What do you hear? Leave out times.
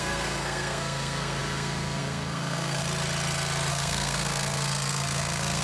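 Kawasaki FX730V V-twin gas engine of a Toro STX-26 walk-behind stump grinder running steadily.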